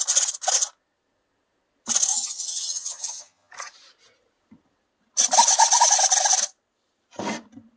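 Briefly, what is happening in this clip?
Micro servos in a 1/24-scale RC crawler whirring as the steering is turned back and forth.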